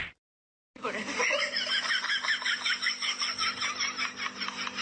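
A short, loud burst as the roller-skater hits the pavement. About a second later, laughter starts and carries on, pulsing about five times a second.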